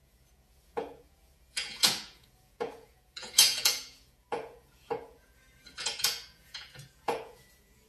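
Sharp metallic clinks, about a dozen at uneven intervals, from a sliding T-bar socket handle being worked around the screw of a bushing extractor, pressing a new greased swingarm bushing into place.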